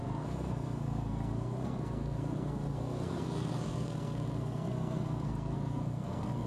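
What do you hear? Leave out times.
A vehicle engine running steadily while under way.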